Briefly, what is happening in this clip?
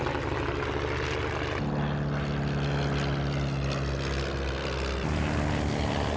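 Vintage propeller biplanes flying display passes, their piston engines and propellers droning steadily. The pitch falls as an aircraft passes, and the sound changes abruptly several times as the shots cut from one aircraft to another.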